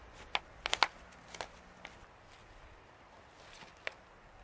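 A few sharp clicks and knocks: a quick cluster of four or five between about half a second and one and a half seconds in, and a single click near the end.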